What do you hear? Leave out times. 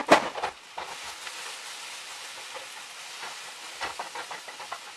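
Spinach sizzling as it sautés and cooks down in a skillet, stirred with a spatula, with small scraping clicks.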